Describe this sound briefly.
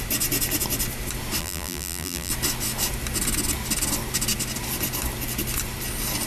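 Graphite pencil scratching across paper in quick, irregular strokes while shading and sketching. A steady low hum sits underneath.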